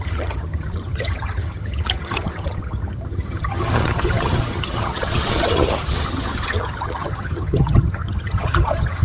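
Small waves lapping against the rocky shoreline, with scattered light clicks. Wind buffets the microphone, swelling about halfway through and rumbling more strongly near the end.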